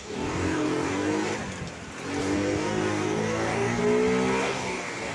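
A motor vehicle's engine accelerating, its pitch rising, dropping back as it shifts up a gear about two seconds in, then rising again and fading, over the steady hiss of heavy rain.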